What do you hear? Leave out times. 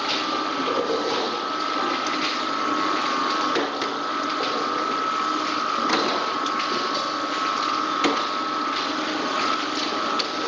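Poultry processing line running, with overhead shackle conveyor and machinery giving a steady mechanical noise, a steady high whine and a few sharp clicks.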